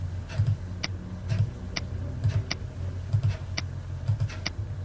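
Computer mouse button clicked five times, roughly once a second, each sharp click with a fainter tick just before it.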